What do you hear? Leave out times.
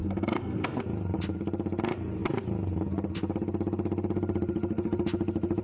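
Small air-cooled Honda motorcycle engine running.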